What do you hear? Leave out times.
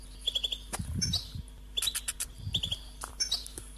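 European goldfinches calling.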